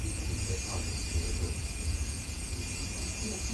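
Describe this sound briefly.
A steady, high-pitched chorus of night insects, with a low rumble underneath; no shot is fired.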